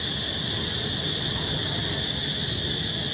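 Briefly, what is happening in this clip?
Steady insect chorus, a continuous high buzz over a low outdoor rumble.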